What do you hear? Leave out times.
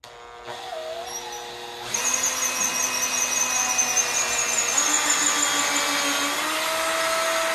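Makita 18 V cordless drill boring into a block of plywood with a twist bit.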